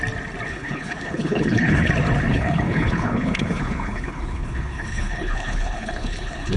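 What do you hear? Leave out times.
Underwater rushing and gurgling of a scuba diver's exhaled bubbles.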